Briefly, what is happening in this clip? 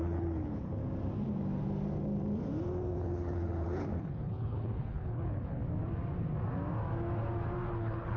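The loud, steady rumble of a Formula Drift BMW E46 drift car's engine, heard from its hood while the car rolls slowly in the staging lane.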